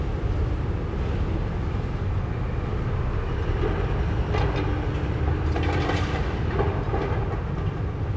Ln., Sec., Roosevelt Rd. - At the construction site next to the park
At the construction site next to the park, traffic sound, Construction noise
Zoom H4n + Rode NT4